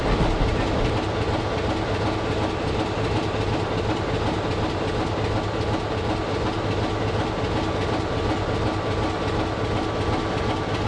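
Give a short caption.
Sulzer-engined diesel locomotive working, a steady heavy engine drone with held tones, mixed with coach and rail noise.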